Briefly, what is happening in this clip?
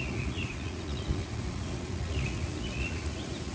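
Birds chirping in short, scattered calls over a steady low rumble.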